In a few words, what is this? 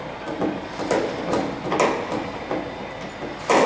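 aircraft wing tip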